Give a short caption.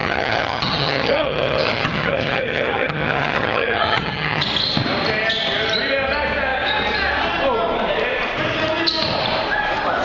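Basketball bouncing on a hardwood gym floor during play, with players and spectators shouting, echoing in a large gym.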